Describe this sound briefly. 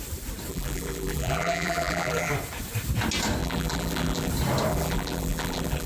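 Sheep bleating in a barn: four wavering calls.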